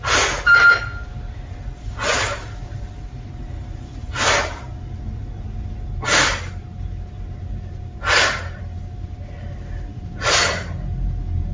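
A woman's sharp breaths out, six in all at about one every two seconds, the exertion breathing of bent-over kettlebell rows.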